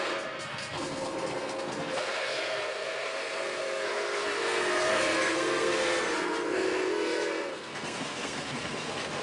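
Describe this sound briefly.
Nickel Plate Road 765, a 2-8-4 Berkshire steam locomotive, blowing its whistle in several blasts.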